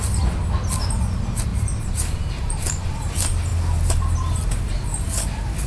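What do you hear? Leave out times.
Hoe blades chopping into weedy soil.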